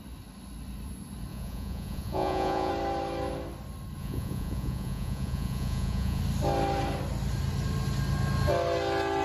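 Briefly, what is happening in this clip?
Florida East Coast freight locomotive, a GE ES44C4 diesel, sounding its multi-tone horn for a grade crossing in the standard pattern: long, long, short, long. The locomotives' engines rumble beneath the horn, growing louder as the train approaches and passes.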